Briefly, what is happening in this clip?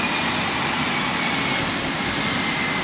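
F/A-18 Super Hornet jet engines running on a carrier flight deck, a steady jet noise with a high turbine whine.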